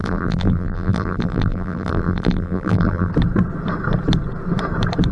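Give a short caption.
Paddle strokes splashing and water rushing past an outrigger canoe being paddled hard.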